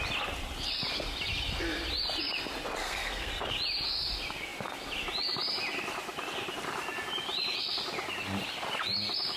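Dawn chorus of northwoods songbirds, several birds singing at once. The clearest one repeats a short arched phrase over and over, about every second and a half.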